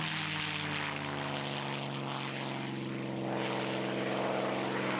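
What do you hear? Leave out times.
P-51D Mustang's Packard Merlin V-12 engine running at takeoff power as the fighter rolls and lifts off, its propeller driving a loud, steady engine note.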